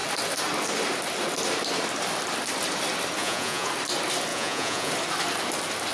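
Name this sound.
rain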